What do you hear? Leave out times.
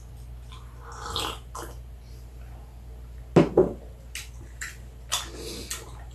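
Swallows of water from a drinking glass.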